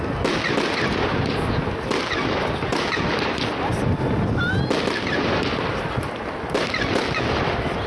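Aerial firework shells bursting in a string of sharp bangs, roughly one a second and irregularly spaced, over a continuous background rumble.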